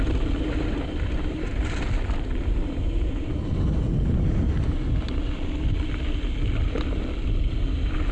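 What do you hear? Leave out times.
Mountain bike riding over a rocky trail: a steady rushing noise with the crunch and rattle of the bike over rocks, and occasional sharp knocks.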